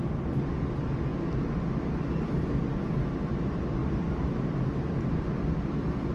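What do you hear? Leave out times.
Interior cabin noise of a Taiwan Railway EMU3000 electric multiple unit as it pulls out of a station: a steady low rumble from the running gear and traction motors, heard from inside the passenger car.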